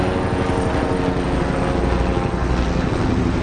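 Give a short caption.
Military helicopters flying past in formation, their rotors and turbine engines running loud and steady.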